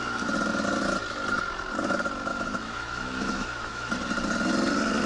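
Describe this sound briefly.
Two-stroke dirt bike engine on the trail, rising and falling in pitch in repeated surges as the throttle is opened and closed, with short easings between them. A steady high whine runs underneath.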